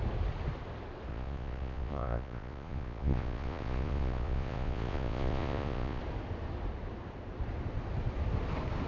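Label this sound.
ocean waves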